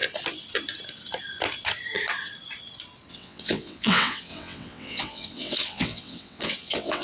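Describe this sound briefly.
Plastic clicks and scraping of a bulky white travel plug adapter being pushed into and worked about in a power strip socket: scattered sharp clicks.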